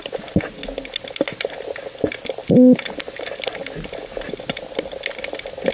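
Underwater recording of a toadfish calling: a short, low, pitched hum with overtones a little over two and a half seconds in, the loudest sound, over a constant crackle of clicks and a faint steady hum.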